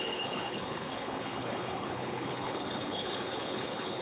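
Steady background noise at a street dosa griddle, with a few brief high-pitched tones and light clicks over it.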